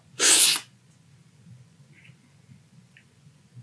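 One short, hissing slurp of brewed coffee sucked in with air from a cupping spoon, about half a second long, a little way in; after it only a few faint small sounds.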